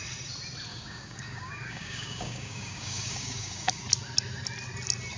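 Outdoor ambience of birds calling and chirping over a steady low hum, with a few sharp clicks about three and a half to four and a half seconds in.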